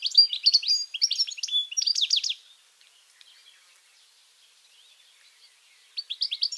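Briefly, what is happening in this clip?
European goldfinch singing: high-pitched, rapid twittering phrases in six bursts.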